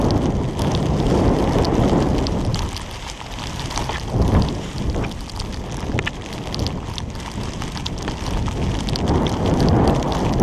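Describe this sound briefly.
Wind buffeting the microphone of a skier's point-of-view camera, mixed with skis hissing through deep powder snow during a fast run.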